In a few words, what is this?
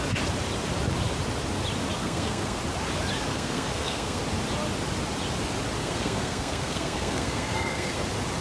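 outdoor ambience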